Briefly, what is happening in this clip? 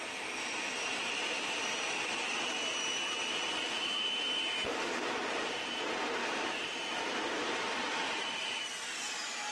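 Turbojet engine mounted on a pickup truck running at a steady high whine over a loud rush of exhaust, surging louder in short bursts several times.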